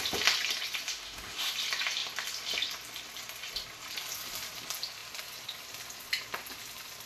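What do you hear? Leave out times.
Flour-battered cabbage pastries deep-frying in hot oil in a wok, a steady sizzle full of crackles.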